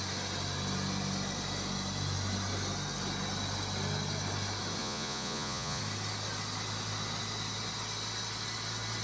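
Steady steam hiss from a Beyer Peacock 0-6-0T narrow-gauge steam tank locomotive as it moves slowly away, with no chuffing, over a low steady hum.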